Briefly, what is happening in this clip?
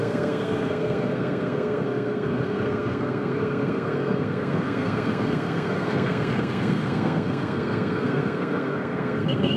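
Motorcycle riding along a city road.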